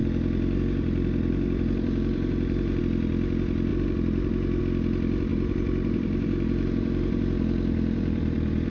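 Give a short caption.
2018 BMW S1000R's inline-four engine running through a full Akrapovic exhaust while riding at low speed.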